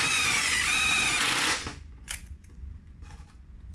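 Makita 18-volt cordless driver running a bolt into an aluminium wheel hub: a steady high motor whine for about a second and a half that ends in a louder, harsher burst as the bolt tightens, then stops about two seconds in. A few faint clicks of handling follow.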